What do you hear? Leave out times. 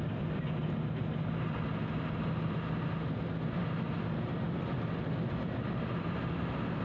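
Steady engine drone and road noise heard from inside a vehicle cruising at highway speed.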